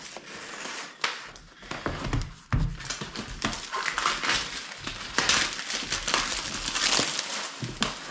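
Clear plastic shrink wrap crinkling as it is pulled off a hard plastic flight case. A few dull knocks come from the case being handled and set down.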